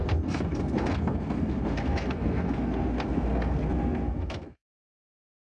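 Water-ride boat rattling and knocking as it bumps along its flume channel over a steady low rumble, cutting off suddenly to silence about four and a half seconds in.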